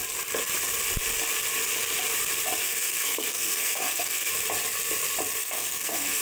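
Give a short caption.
Sliced onions sizzling as they fry in hot oil in a pressure cooker pot, stirred and scraped with a wooden spatula.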